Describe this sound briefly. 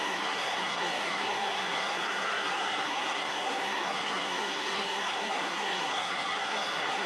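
Interior running noise of a light rail car in a subway tunnel: a steady hum under a constant rush.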